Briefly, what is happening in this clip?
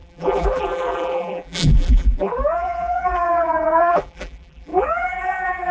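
Cat yowling (caterwauling) in long, drawn-out wailing calls, three in all, each sliding in pitch, with a harsher noisy stretch between the first two.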